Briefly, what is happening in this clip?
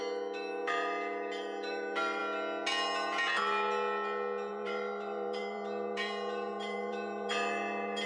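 Russian Orthodox church bell ringing (zvon): a ringer pulls the clapper ropes of several fixed bells, quick strikes of the small high bells over the steady hum of the larger ones.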